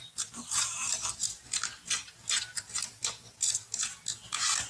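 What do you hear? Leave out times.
A rapid run of crisp snips and crackles from crinkly material being handled.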